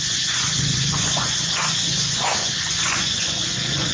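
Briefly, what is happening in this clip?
Steady high-pitched insect chorus, with scattered short clicks and rustles.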